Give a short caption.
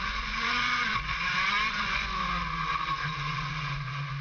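KZ2 kart's 125 cc two-stroke shifter engine at racing speed, heard onboard. Its pitch climbs and drops over and over as the kart accelerates, shifts and slows for corners.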